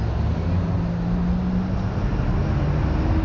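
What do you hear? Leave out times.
Road traffic on a city street: the engines of passing vehicles run steadily over a haze of road noise.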